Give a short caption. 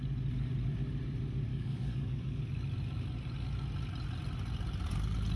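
Hot rod engines running as cars roll slowly past at low speed.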